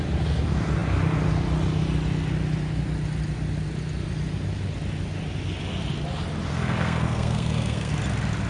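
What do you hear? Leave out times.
A motor vehicle engine running close by, its pitch rising and falling.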